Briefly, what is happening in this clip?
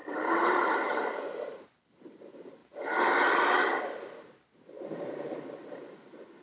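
Heavy breathing from a person working at handstands.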